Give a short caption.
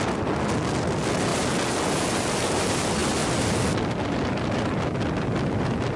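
Strong wind buffeting the microphone on an open boat deck: a loud, steady rush.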